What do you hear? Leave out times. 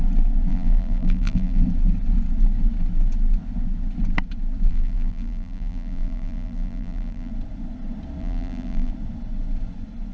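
Car driving, heard from inside the cabin.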